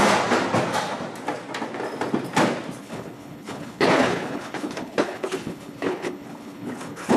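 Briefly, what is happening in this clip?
CRT monitors being handled onto a pallet.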